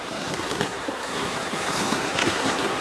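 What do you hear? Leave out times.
Sea ambience.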